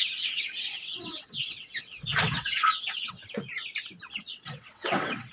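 A flock of six-week-old layer pullets clucking and calling in many short, high notes. Two soft thumps come a little under halfway through and again near the end.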